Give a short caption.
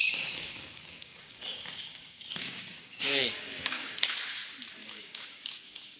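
Futsal being played on a wooden gym floor: many short, high shoe squeaks, thuds of the ball being kicked and bouncing, and players calling out now and then.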